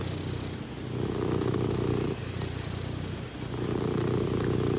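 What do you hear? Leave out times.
Domestic cat purring softly.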